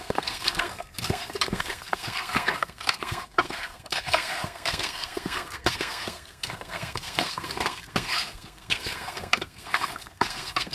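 Raw chicken pieces being mixed by hand with spices and lemon juice in a metal pot: an irregular run of wet squishing and rubbing, with light clinks as meat and fingers knock against the pot.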